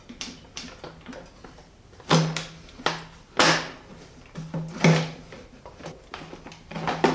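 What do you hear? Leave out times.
A cordless power tool backs out the bolts holding the lawn mower engine's shroud.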